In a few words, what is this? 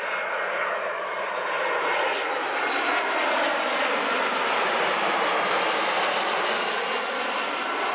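jet airliner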